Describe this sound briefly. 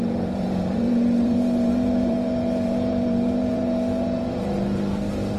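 Singapore MRT electric train braking into a station and stopping, its traction motors humming in steady low tones that step down in pitch.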